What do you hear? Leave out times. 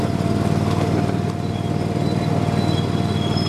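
Miniature ride-on train running along its track: a steady motor drone with the rumble of the cars on the rails.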